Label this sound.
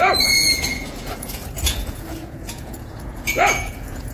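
dog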